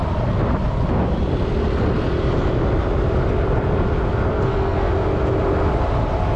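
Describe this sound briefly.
Motorcycle running at riding speed, its engine hum coming and going in stretches over a steady rumble of wind and road noise on the microphone.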